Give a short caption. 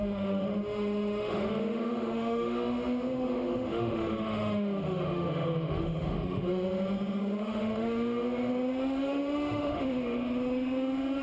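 Racing touring car engines heard from inside the cockpit at full throttle.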